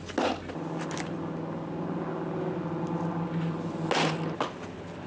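Two pitched baseballs smacking into a catcher's leather mitt, sharp pops about four seconds apart. A short, sharp click follows the second about half a second later. A faint steady hum runs underneath.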